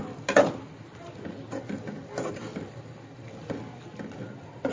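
A spatula scraping and knocking against an aluminium karahi as meat is stirred in a thick masala, with a sharp knock about half a second in and another near the end.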